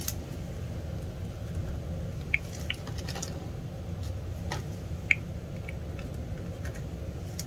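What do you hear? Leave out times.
Mostly near silence with faint scattered ticks.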